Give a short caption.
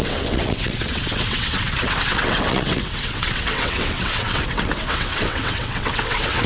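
Mountain bike tyres rolling through wet mud and over rocks on a fast descent, with the bike rattling over the bumps, under a steady rumble of wind on the microphone.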